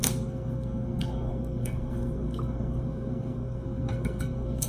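Scattered small clicks and snaps of crab-leg shell being picked apart by hand over a plate, the sharpest one about a third of half a second in.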